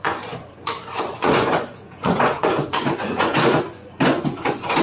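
Plastic back cover of a TV being pried and lifted off its frame: snap-in clips popping loose and the plastic shell clattering and scraping, in a string of irregular clicks and knocks.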